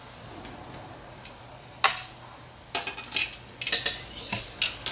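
Coloured craft wire being handled and wrapped, giving a scatter of light metallic clicks and clinks, most of them in the second half.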